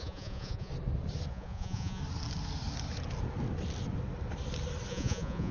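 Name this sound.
spray can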